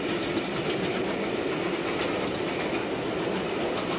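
A metre-gauge steam tank locomotive and its passenger train running, with a steady rumble and a regular rhythmic clatter.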